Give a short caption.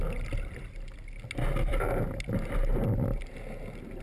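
Underwater sound picked up by a camera on a speargun during a dive.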